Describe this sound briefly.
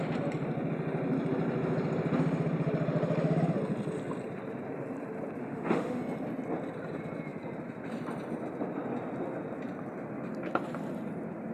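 Road vehicles crossing a railway level crossing: engine and tyre noise with many clicks and knocks as they bump over the rails.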